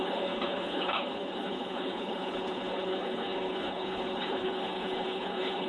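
Metal-turning lathe running with its chuck and workpiece spinning: a steady hum with several held tones, and a few faint clicks, the clearest about half a second in.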